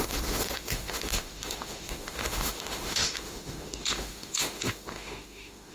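Clear slime being pressed and squished by hand around a soft white dough ball, giving irregular wet clicks and pops that die away near the end.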